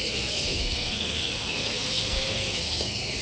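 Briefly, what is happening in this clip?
A steady high-pitched hiss.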